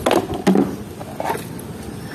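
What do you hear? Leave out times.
Hard plastic toy figures and toy guns, slick with mud, knocking and clattering as they are picked up and put down.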